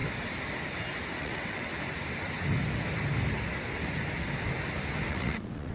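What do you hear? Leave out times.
Heavy rain falling as a steady hiss.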